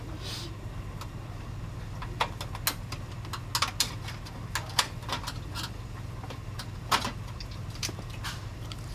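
Scattered sharp clicks and light knocks of a printer's side cover being unclipped from its two tabs, slid sideways and lifted off, over a steady low hum.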